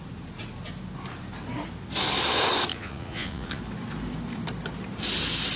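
Airbrush spraying paint in two bursts of hiss: a short one about two seconds in, and a longer one starting near the end. In between, only a faint low hum.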